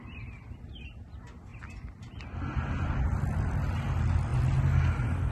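Small birds chirping a few times. About halfway through, a steady low rumbling noise rises and drowns them out.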